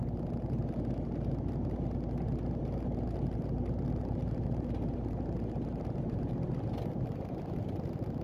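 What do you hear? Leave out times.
Truck's diesel engine running steadily with road noise, heard from inside the cab while driving.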